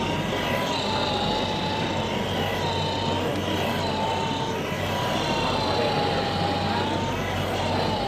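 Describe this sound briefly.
Small electric motor of a powered dog brush running with a steady whine over a low hum.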